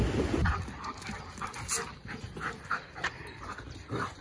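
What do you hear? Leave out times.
Dogs playing chase on grass, with a dog's quick breathy puffs and a few small whimpers.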